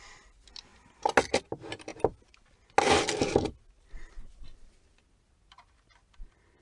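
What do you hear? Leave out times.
Hand tools working on house wiring: pliers cutting the wires free of a crimp-style wire connector, heard as scattered small metallic clicks and snips.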